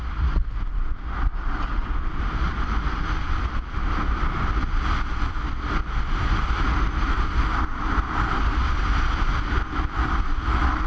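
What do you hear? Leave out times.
Wind buffeting an action camera's microphone during a fast run down a groomed ski slope, with the steady scraping hiss of edges sliding on packed snow.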